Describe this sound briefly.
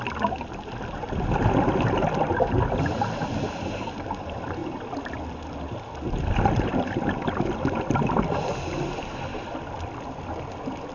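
Scuba diver breathing through a regulator underwater.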